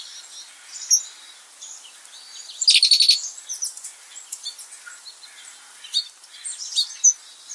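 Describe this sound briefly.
Wild songbirds singing and chirping, with several fast trilled phrases spread through, some ending in a falling note.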